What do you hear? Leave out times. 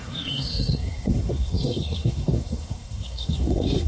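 Small birds chirping in short repeated calls, over irregular low thuds and rustles close to the microphone.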